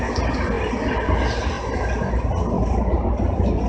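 Steady low rumble and hum inside the front of a JR commuter electric train, with no clear events standing out.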